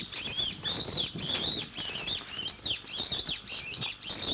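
A fox caught by the lurchers squealing in distress: a rapid, unbroken string of high rising-and-falling cries, about three a second.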